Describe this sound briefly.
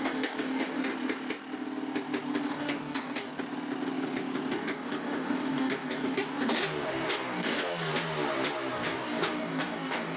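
A 1989 Kawasaki KX500's single-cylinder two-stroke engine running with a crackling exhaust. It holds a steady fast idle.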